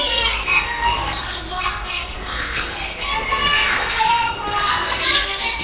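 Children's voices chattering and calling in high pitches, overlapping without a break.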